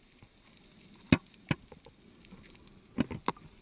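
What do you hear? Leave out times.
Action camera dipped into the sea and recording underwater.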